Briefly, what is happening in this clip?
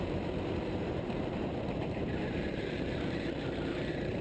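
Racing kart engine running hard under the driver, its note rising and falling as the kart speeds up and slows through the corners.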